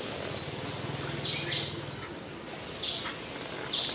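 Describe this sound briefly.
Forest ambience: short, high chirps in quick groups of two to four, repeating all the way through.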